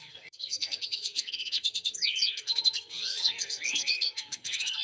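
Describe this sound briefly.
Small birds chirping and twittering in quick high trills.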